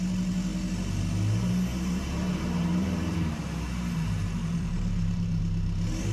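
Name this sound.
diesel engine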